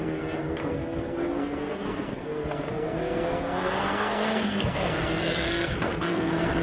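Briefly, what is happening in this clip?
Hillclimb race car engine revving hard through the gears.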